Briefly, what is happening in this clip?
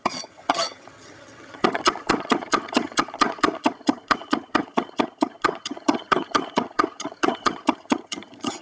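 Steel cleaver chopping garlic on a thick round wooden chopping block.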